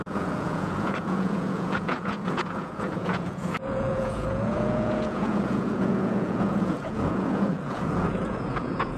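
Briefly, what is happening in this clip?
JCB backhoe loader's engine running steadily under load as the backhoe bucket digs and drags brush, roots and fallen trunks.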